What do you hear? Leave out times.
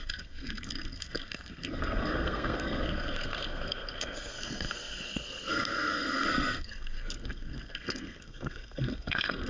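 Scuba diver breathing through a regulator underwater.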